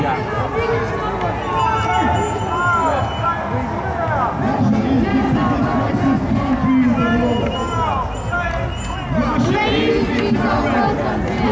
Downing St, London, UK - March Against Racism meets Anti-War Demonstration